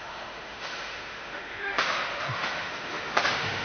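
Ice hockey play heard in the rink: skates scraping on the ice and clacks of sticks and puck. The scraping noise swells about halfway through, and a sharp knock comes near the end.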